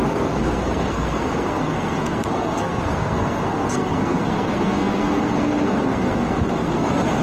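Class 375 Electrostar electric multiple unit pulling away into the distance: a steady rumble of wheels and motors, with a faint hum about five seconds in and a few light clicks.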